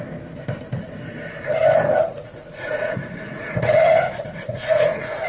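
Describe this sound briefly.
Felt-tip pen drawing on paper: irregular short scratching strokes, some quick and some drawn out.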